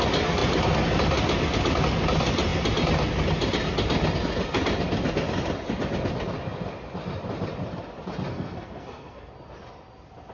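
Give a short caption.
JR Shikoku 8000 series electric limited-express train passing, its wheels clacking over the rail joints.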